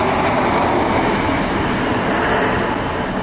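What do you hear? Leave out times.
Electric locomotive-hauled regional train rolling away along the tracks: a steady rush of wheel-on-rail noise that eases off.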